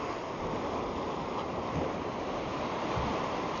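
Sea waves washing over shoreline rocks in a steady rush, with wind on the microphone.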